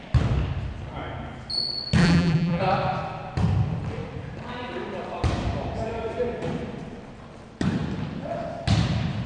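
Volleyball being struck during a rally in a large echoing gym: about six sharp smacks, each ringing on in the hall's reverberation, the loudest near the start and about one and a half seconds in. Players' voices call out between the hits.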